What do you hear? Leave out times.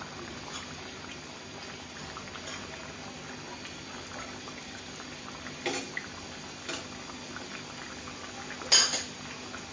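Fish curry simmering in a metal pot, a steady crackly bubbling.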